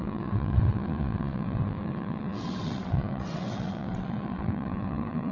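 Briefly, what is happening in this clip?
Steady background hum and noise.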